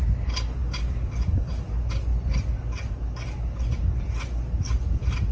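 A long half-inch steel bolt spun down by hand through a steel adapter plate into the tapped dowel-pin hole of a Ford 302 cast-iron block, its threads giving a run of light clicks and scrapes, a few a second.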